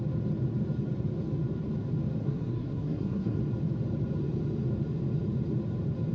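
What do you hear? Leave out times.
Cabin noise of a Boeing 777-300ER climbing after takeoff: the GE90-115B turbofan beside the window and the airflow make a steady low rush, with a few faint steady whining tones above it.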